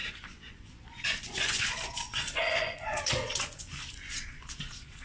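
Corgi whining with a few short yips while begging for a treat, with a sharp click about three seconds in.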